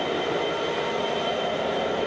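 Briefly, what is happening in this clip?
Two EMD 12-710G3B twelve-cylinder, two-stroke turbocharged diesel engines running steadily, loud, with steady high whining tones over the rumble.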